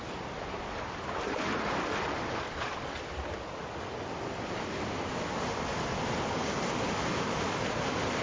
Chenggong Township, Taiwan - the waves and Rock
Sound of the waves, on the rocky shore, Very hot weather
Zoom H2n MS+ XY